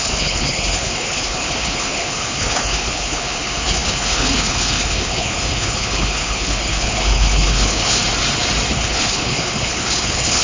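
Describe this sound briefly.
Stick-welding arc from a small inverter welder, crackling and hissing steadily as a rod burns along an upright test plate.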